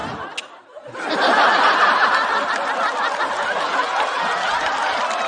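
Studio audience laughing at a joke, swelling into loud, sustained crowd laughter about half a second in.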